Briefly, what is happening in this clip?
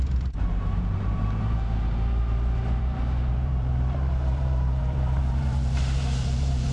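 Diesel engine of a Hyundai wheeled excavator running close by, a steady low drone.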